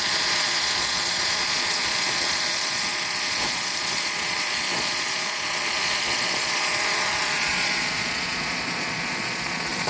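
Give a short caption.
TIG welding arc on aluminium buzzing steadily with a hum of many fixed tones.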